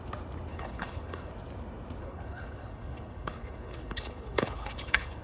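Tennis ball being hit by racquets and bouncing on a hard court during a doubles rally: a series of sharp pops, the two loudest close together a little past four seconds in, over a low steady rumble.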